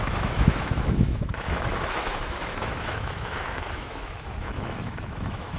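Wind buffeting the microphone of a skier moving fast downhill, with the hiss of skis running over packed snow, strongest about one and a half seconds in.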